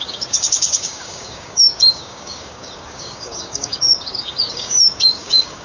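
Small songbirds singing and calling: a quick high trill about half a second in, then scattered high chirps and short whistled phrases, loudest about two seconds in and again near five seconds.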